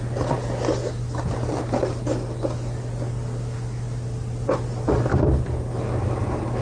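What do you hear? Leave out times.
Cardboard packaging being handled.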